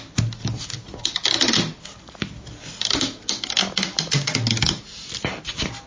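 Rubber loom bands snapping and clicking on the plastic pegs of a Rainbow Loom and a metal hook as the bracelet is pulled off the loom: repeated sharp clicks and rustles in short clusters every second or two.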